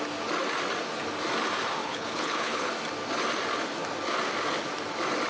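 EPE foam tube extrusion line running, giving a loud, steady machine noise.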